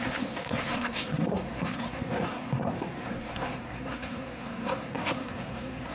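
Soft taps and rustles of a Nike knit running shoe being handled and put on over carpet: a quick run of light knocks in the first three seconds, then two more about five seconds in.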